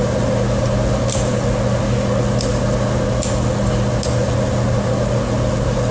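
Computer mouse clicking four times, roughly a second apart, over a steady low electrical hum and background noise.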